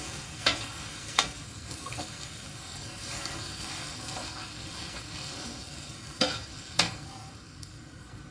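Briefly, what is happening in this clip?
A puri deep-frying in hot oil.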